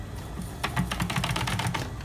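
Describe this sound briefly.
Industrial sewing machine stitching along the edge of a leather handbag panel: rapid, even clicking of the needle and feed over the low hum of the motor, in runs with a short pause.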